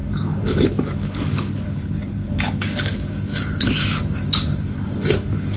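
A person faintly chewing a mouthful of instant noodles and meatballs, with a few short, soft clicks scattered through it, over a low steady hum.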